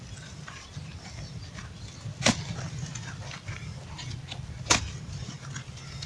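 Hands crumbling and packing dry carabao manure into a flower pot: soft crackling and rustling, with two sharp clicks about two and a half seconds apart, over a steady low rumble.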